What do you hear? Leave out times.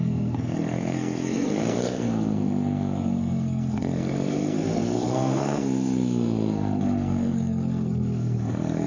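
Small mini GP racing motorcycle's engine revving.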